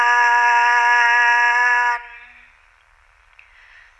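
A female singing voice holds one long, steady note in a Thai blessing chant; the note ends a little after two seconds in.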